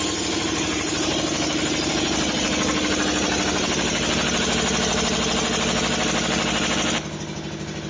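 Engine of a sewer suction and jetting machine running steadily with a fast, even chug. About seven seconds in it suddenly becomes quieter and duller.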